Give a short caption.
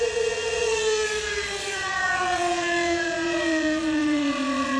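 Rooftop outdoor warning siren sounding its daily noon test.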